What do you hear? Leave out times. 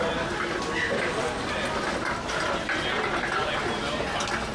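Indistinct talking over steady background noise, with many short clicks and knocks scattered through.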